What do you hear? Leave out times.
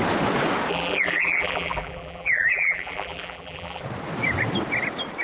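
Birds chirping.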